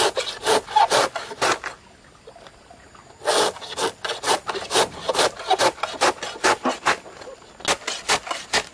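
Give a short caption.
A large broad-bladed knife slicing a peeled bamboo shoot into thin shavings.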